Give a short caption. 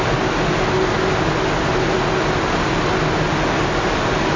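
Steady drone of the Stena Superfast VIII ferry's engines and deck machinery, with a constant hum, while the ship manoeuvres in to its berth. Wind rumbles on the microphone underneath.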